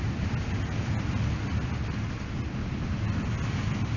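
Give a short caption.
Freight train of container flat wagons rolling past close by: a loud, steady rumble of steel wheels on the rails, with a few faint clicks.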